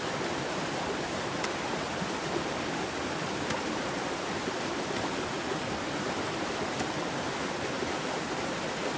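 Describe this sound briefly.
Steady rushing of glacial meltwater.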